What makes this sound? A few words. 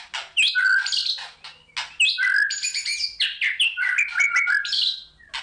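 songbird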